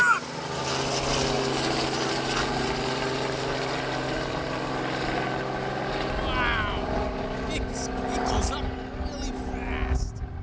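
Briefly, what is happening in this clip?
Light tour helicopter lifting off and flying away overhead, its rotor and engine giving a steady drone.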